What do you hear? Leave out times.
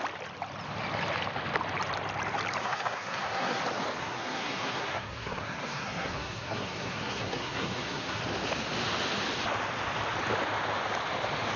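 Small waves washing up onto a sandy beach: a steady rush of surf.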